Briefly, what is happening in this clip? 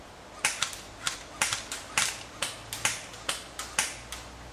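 Airsoft guns firing single shots: about two dozen sharp cracks at uneven intervals, some in quick succession.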